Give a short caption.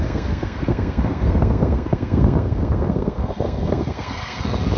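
RER A double-deck electric train running past on the tracks below: a rumble of wheels on rail with a faint motor whine.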